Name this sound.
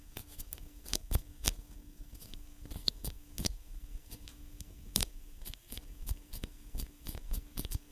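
keyboard switch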